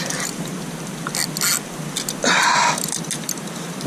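Fishing gear being handled and stowed on a plastic sit-on kayak: scattered light clicks and knocks, with a brief scraping rustle about two and a half seconds in.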